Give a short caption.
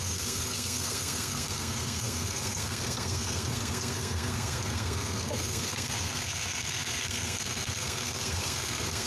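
Cucumber slices and fish balls sizzling in oil in a nonstick wok as they are stir-fried with a spatula, over a steady hum.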